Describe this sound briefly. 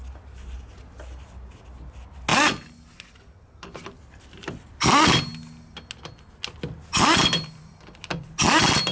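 Metal clinks and knocks from refitting a car's steel road wheel with its wheel bolts and a wheel brace. A few loud sharp knocks come first.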